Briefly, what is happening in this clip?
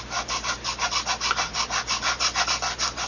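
Felt-tip marker scratching on paper in quick, faint, repeated strokes as lines are coloured in, with three soft taps spread through it.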